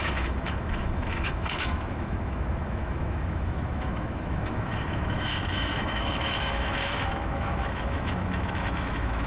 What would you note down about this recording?
operating the handle of a rusty, manual water pump. i wasn't able to get any water running.